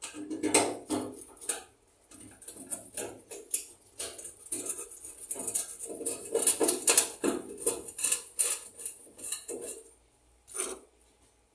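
Hand screwdriver turning a screw into the sheet-metal top of a gas stove: irregular metallic clicking and scraping, stopping about ten and a half seconds in.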